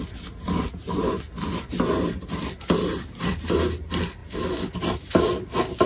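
Scissors cutting through a folded thin plastic tablecloth: a faint run of short crisp snips, about two or three a second.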